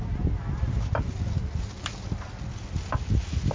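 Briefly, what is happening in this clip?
Scattered clicks and knocks of utensils and plastic containers being handled at a street-food salad stall, over a steady low rumble of market background and wind.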